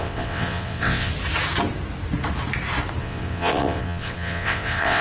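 Sheets of cardstock being turned and slid over one another by hand: a few faint paper rustles, about a second in, near four seconds and again near the end, over a low steady hum.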